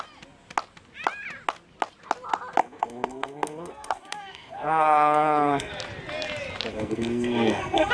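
A run of sharp claps near the microphone that starts slow and speeds up as the pitch comes, with a voice rising in pitch beneath them. After the batter's swing, a man's voice lets out one long held call, followed by a falling groan.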